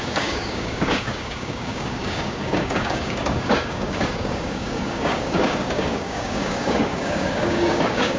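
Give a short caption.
Steam locomotive FS 625 and its train of old carriages rolling slowly through yard points, wheels clicking irregularly over rail joints and switches, with a few brief squeals.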